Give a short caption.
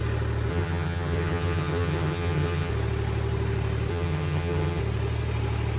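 Farm tractor's diesel engine running steadily, heard close from the driver's seat: an even low drone with a steady whine on top.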